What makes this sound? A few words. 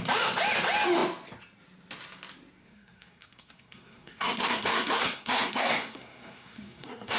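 drill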